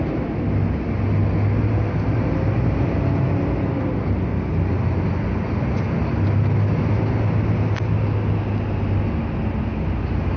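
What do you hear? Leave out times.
Truck engine and road noise heard from inside the cab while driving: a steady low drone with a faint wavering hum above it.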